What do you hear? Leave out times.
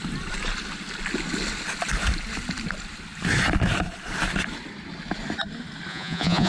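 Shallow sea water sloshing and splashing around someone wading.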